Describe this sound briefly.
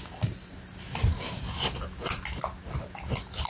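Border collie chewing and licking up bits of fried liver: an irregular run of short smacks and crunchy clicks.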